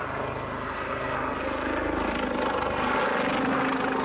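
Westland Lynx military helicopter flying overhead, its rotor beating steadily over the turbine sound, growing slightly louder.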